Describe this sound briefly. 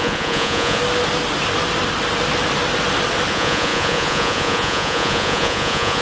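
WashTec car wash dryer's big blower fans running at full power as the dryer passes over a car: a steady rush of air with a steady hum and whine.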